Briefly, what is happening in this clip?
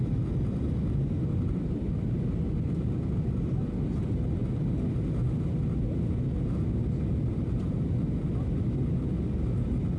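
Steady cabin roar of a Boeing 737-800 on approach, heard from a window seat over the wing: the CFM56-7B turbofan engines and rushing air.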